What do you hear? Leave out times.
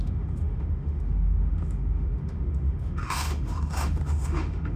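A potato chip bitten and chewed close to the microphone.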